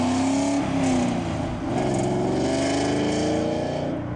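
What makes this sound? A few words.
car engine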